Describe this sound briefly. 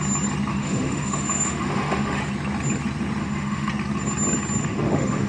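A 1987 Chevrolet Silverado pickup's engine running at low revs while the truck crawls over rocky ground, with a few surges of throttle that swell and fall back.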